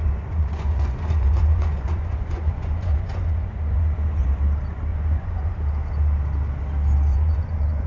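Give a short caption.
Bulldozer diesel engine running steadily, a deep pulsing rumble throughout.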